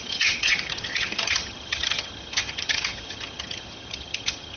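Plastic clicks and clacks of a floppy cube, a 3×3×1 twisty puzzle, being turned and handled in the hands: a string of irregular sharp clicks.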